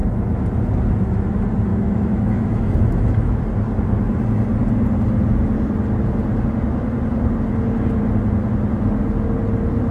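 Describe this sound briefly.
Steady road and tyre rumble with engine noise inside the cabin of a 2016 Cadillac Escalade ESV at highway speed.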